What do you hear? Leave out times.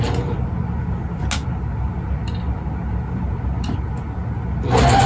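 Electric sewing machine stitching in short runs.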